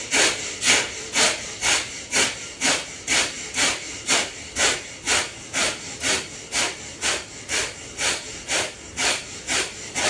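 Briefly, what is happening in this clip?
Kapalabhati-style pulsed breathing.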